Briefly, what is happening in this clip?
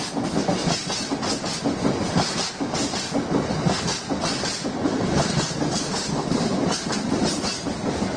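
Freight train passing at speed behind an EWS-liveried Class 66 diesel locomotive.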